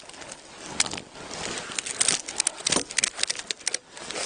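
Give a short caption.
A tie-down strap being worked around logs on a sleigh, with irregular clicks from the strap's buckle and crinkly rustling of the webbing, mixed with snow crunching.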